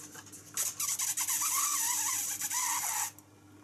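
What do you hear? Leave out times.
Wrapping paper crinkling and rustling as a small gift is unwrapped by hand.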